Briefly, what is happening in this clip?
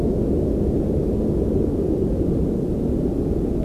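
Steady low rumbling noise of wind buffeting the microphone, flickering unevenly without a break.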